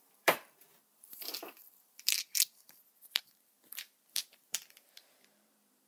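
A plate smashing: one sharp crash about half a second in, followed by a shorter rattle and a scatter of small clinks as the pieces come to rest.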